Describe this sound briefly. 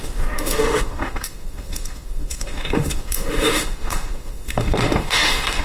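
Close-miked chewing and smacking of a person eating noodles, a dense run of short, wet mouth clicks.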